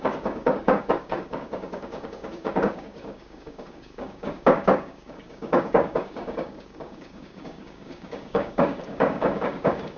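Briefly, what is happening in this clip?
Rapid knocking and rattling in bursts of several strikes, with short pauses between the bursts.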